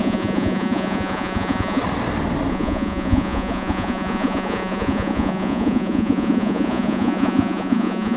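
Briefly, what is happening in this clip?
Class 158 diesel multiple unit passing close by, a loud steady rush of wheel and running noise with a droning hum from its engines.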